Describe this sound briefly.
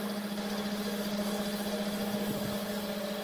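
Wood lathe motor humming steadily while sandpaper rubs against the spinning wooden vase.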